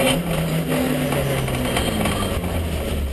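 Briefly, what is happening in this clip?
Citroën Saxo Kit Car's 1.6-litre four-cylinder engine heard from inside the cabin.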